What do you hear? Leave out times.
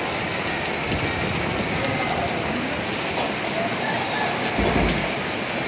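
Steady rushing noise of heavy rain and a swollen, muddy flood river in spate.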